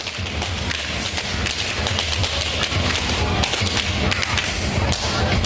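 Balloons being popped one after another in a rapid run of sharp bangs, growing denser and louder about one and a half seconds in.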